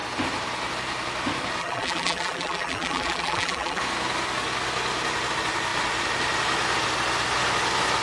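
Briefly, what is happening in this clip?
Heavy-haulage Mercedes-Benz tractor units pulling long multi-axle trailers past at walking pace: diesel engines running under light load with tyre and trailer rumble.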